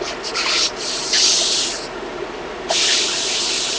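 Coloring book page turning with a papery rustle, then a hand sweeping over the paper to press the book open, heard as two longer swishes.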